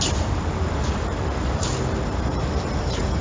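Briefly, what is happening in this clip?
Steady high-pitched chirring of night insects, with a low hum underneath and a few faint knocks.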